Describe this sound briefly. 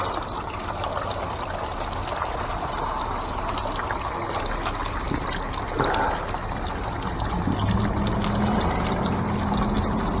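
Spring water falling from the rock into a plastic funnel and plastic water bottle, a steady pouring trickle and splash.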